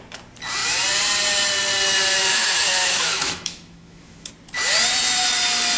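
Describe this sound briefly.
Power drill/driver driving two drywall screws, one after the other, through a plywood jig into a wooden block.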